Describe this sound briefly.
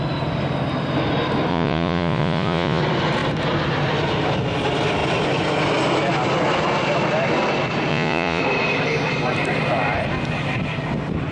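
Boeing KC-135 Stratotanker flying a low, slow pass overhead.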